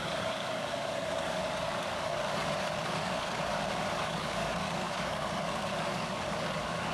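Food processor motor running steadily, its blade mincing a raw ground beef and bacon mixture into a paste.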